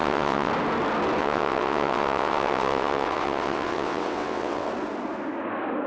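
Twin RD-33 turbofans of a MiG-29OVT fighter in flight during a display, a loud steady jet roar that slowly fades and turns duller about five seconds in.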